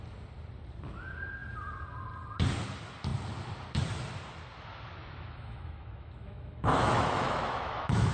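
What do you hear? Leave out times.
Basketball bouncing on a hardwood gym floor and striking the hoop, about eight sharp thuds at uneven intervals, each ringing on in the echo of a large hall.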